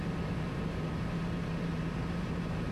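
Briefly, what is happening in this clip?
Bell helicopter in flight heard from inside the cabin: a loud, steady drone of engine and rotors, with a strong low hum and a thin, steady high whine over it.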